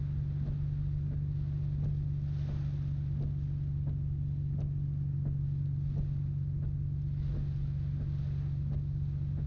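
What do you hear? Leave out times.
Nissan R32 Skyline GT-R's twin-turbo straight-six running at low speed with a steady low drone heard inside the cabin.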